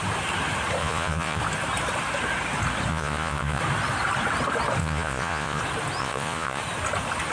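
Sugar water sloshing and swishing in a plastic bucket as it is stirred with a wooden stick, with uneven low thuds.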